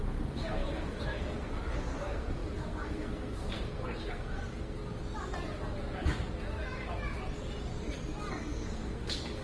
法治公園, Da’an Dist., Taipei City - in the Park
in the Park, The elderly and children